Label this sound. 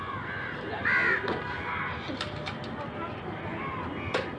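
crow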